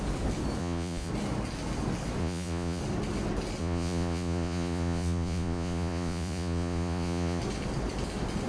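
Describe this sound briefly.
Electric arc welding on a steel pipe-to-plate joint: the arc crackles and sizzles steadily with no break.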